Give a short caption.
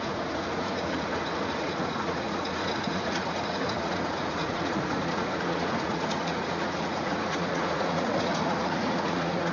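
00 gauge model trains running on the layout: a steady whir and rattle of wheels on the track.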